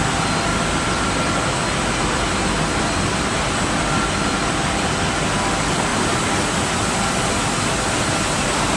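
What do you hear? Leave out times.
Nordmeccanica Super Combi 3000 film laminator running in production: a steady, even machine hum with faint constant whining tones and no change in pace.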